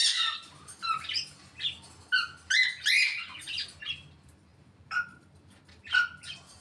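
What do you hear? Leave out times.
African grey parrot squawking and calling over and over: loud, sharp calls in quick clusters with short pauses between them.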